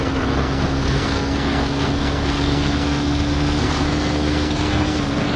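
Motorcycle engine running at a steady high speed, holding one even drone, with a heavy rush of wind over the microphone.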